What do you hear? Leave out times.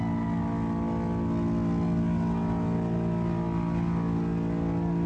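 Big diesel truck engine held at high revs, a loud steady drone that barely changes pitch.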